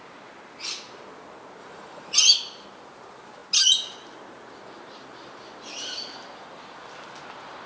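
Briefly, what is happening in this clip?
A bird calling outdoors.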